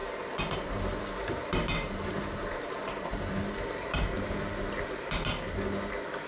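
Metal hand-mixer beaters knocking against a stainless steel bowl of flour, shaking the flour through into a jug below: seven sharp metallic knocks, mostly in quick pairs.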